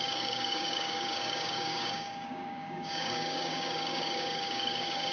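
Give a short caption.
CNC lathe spindle running and the tool turning an aluminium cone, a steady machining noise with a constant whine and a higher whine that slowly rises in pitch.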